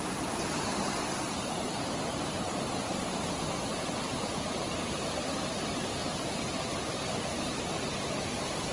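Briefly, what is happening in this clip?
Mountain stream rushing over boulders in small rapids: a steady, even rush of water.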